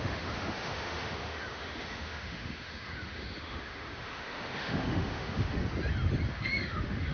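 Seabirds calling in short, scattered cries, with one clearer call about six seconds in. Water and wind noise wash underneath and swell near the end.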